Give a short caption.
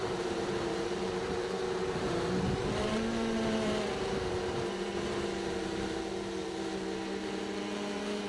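Racing quadcopter's brushless motors and propellers whining, recorded close on the drone itself. The pitch shifts with the throttle.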